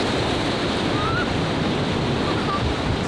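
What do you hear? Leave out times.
Ocean waves breaking and washing ashore, a steady rush of white water with wind on the microphone.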